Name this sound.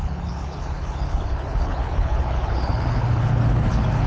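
vehicle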